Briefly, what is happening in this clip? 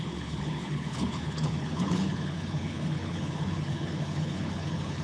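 Diesel engine of heavy earth-moving machinery running at a steady low drone.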